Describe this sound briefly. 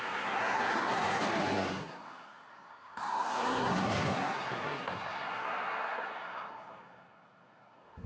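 Bentley Continental GT Speed's twin-turbo V8 (plug-in hybrid) driving by in several cut-together passes. Each pass swells as the car nears and fades as it goes, with the engine note steady in between, and the shots change abruptly.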